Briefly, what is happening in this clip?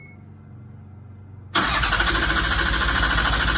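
Starter cranking the Toyota 2GR-FE V6 in a 1991 MR2.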